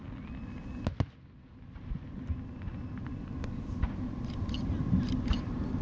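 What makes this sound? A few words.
fireworks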